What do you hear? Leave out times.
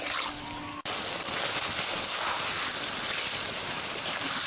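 Chicken pieces sizzling in masala and oil in a metal kadai as they are stirred with a metal spatula, with scattered scrapes and clinks of the spatula against the pan.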